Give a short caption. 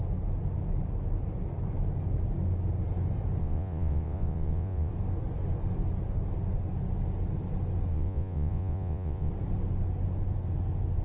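Truck engine running steadily with a low, even drone, heard from inside the cab as the truck drives slowly over a rough dirt track.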